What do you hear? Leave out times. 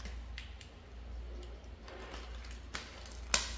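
Plastic packaging crinkling and rustling as air-cushion bubble wrap and plastic wrapping are handled and pulled from a cardboard box.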